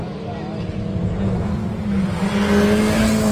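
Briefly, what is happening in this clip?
Rally car racing along a gravel special stage, its engine note growing steadily louder as it approaches, with a rising rush of noise at its loudest.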